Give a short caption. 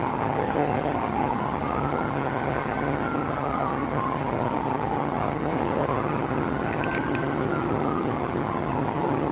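Emergency vehicle siren wailing: each cycle rises quickly.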